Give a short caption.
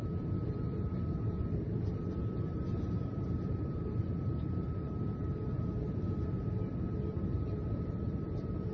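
Steady cabin noise of a Boeing 787-9 in flight, heard from a window seat over the wing: a constant deep roar of engines and airflow, with a faint steady high whine running through it.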